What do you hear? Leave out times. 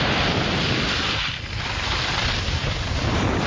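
Wind buffeting the microphone of a camera moving at skiing speed, together with the hiss of skis sliding on packed groomed snow.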